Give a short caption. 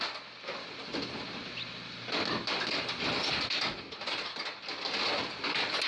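Carrom Super Stick dome hockey table in play: rods pushed and twisted, plastic players and puck clacking in a rapid, irregular clatter.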